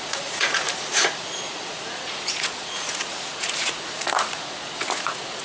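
Scattered sharp clicks and knocks of metal and plastic parts as a vintage Mongoose Motomag BMX seat and its seat post are handled and fitted onto the bike frame, with the loudest knock about four and a half seconds in.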